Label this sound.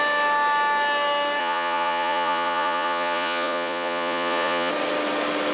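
router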